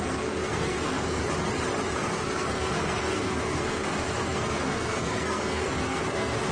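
Steady rushing background noise with a faint, even hum underneath; no distinct knocks or clatter stand out.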